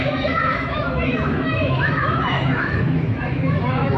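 Children's voices chattering and calling out, high and overlapping, over a steady low hum.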